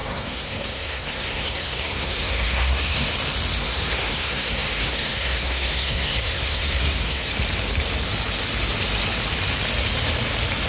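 Duck and onions sizzling in hot oil in a cast-iron kazan over a fire, a steady hiss.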